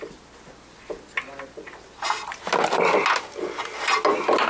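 Close handling noise from an oil filter being fitted by hand under the engine: a dense run of irregular clicks and scrapes starting about two seconds in.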